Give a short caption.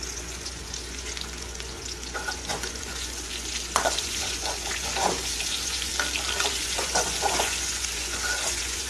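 Raw plantain slices sizzling as they shallow-fry in oil in an aluminium kadai.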